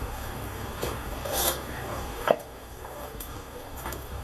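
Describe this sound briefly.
Dishware being handled as biryani is served: a few sharp clinks and scrapes against a plate.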